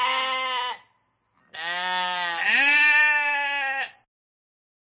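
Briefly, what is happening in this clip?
Domestic sheep bleating: three long, quavering baas separated by short pauses.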